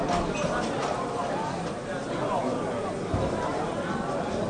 hupperdange, duarefstrooss
On the street during a public city venue day. The vivid sound of many voices and walking people inside several food and sale stands and information points.
Hupperdange, Duarrefstrooss
Auf der Straße während einem Ortsfest. Das lebendige Geräusch von vielen Stimmen und umher laufende Menschen an mehreren Essens- und Verkaufsständen und Informationspunkten. Aufgenommen von Pierre Obertin während eines Stadtfestes im Juni 2011.
Hupperdange, Duarrefstrooss
Dans la rue pendant une fête locale. Le bruit vivant de nombreuses voix et des gens qui courent dans toutes les directions, sur des stands d’alimentation, de vente et d’information. Enregistré par Pierre Obertin en mai 2011 au cours d’une fête en ville en juin 2011.
Project - Klangraum Our - topographic field recordings, sound objects and social ambiences
Luxembourg, 2 August 2011, 18:32